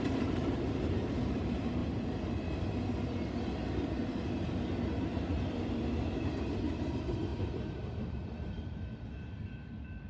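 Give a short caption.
Boxcars of a freight train rolling past, a steady rumble of steel wheels on rail with repeated clicks over the rail joints.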